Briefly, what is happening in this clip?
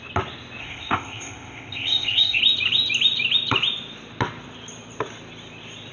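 A basketball bouncing.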